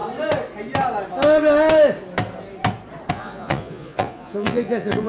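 Rhythmic chopping knocks on a wooden block, about two a second, typical of a fish-market cleaver at work. A long, wavering call from a voice rises over them about one and a half seconds in.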